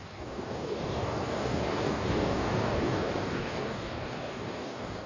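Sea waves washing up over a pebble beach. One surge of surf swells over a couple of seconds and then slowly eases off.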